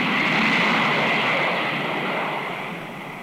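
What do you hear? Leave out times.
Jet roar of a B-52 bomber's engines as it takes off and climbs away.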